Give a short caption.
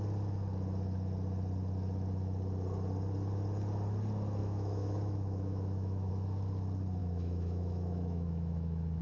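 Engine of a 4x4 truck running under load as it crawls slowly off-road, its pitch rising and falling with the throttle.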